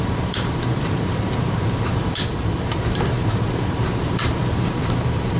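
Small sharp clicks from the partly assembled Kodak Retina IIIc camera body and its parts being handled, three distinct ones about two seconds apart with a few fainter ticks between, over a low steady hum.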